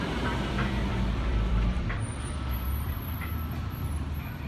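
Street traffic: a truck's engine rumbling as it drives past close by, loudest about two seconds in, then easing into a lower, steady traffic rumble.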